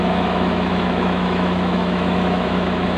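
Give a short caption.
Shoe finishing machine's motor and spinning sanding wheels running steadily with a hum, while the edge of a sandal footbed is pressed against a wheel and sanded.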